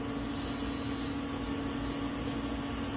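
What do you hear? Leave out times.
Weeke Vantech 480 CNC router's machinery running with a steady hum and a constant low tone.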